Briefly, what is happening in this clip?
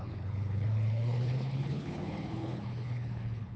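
A run of late-model Ford Mustangs pulling away hard one after another, each engine revving up with its pitch climbing steeply, dropping back at gear changes and climbing again. Abrupt cuts separate the cars, each loud as it passes.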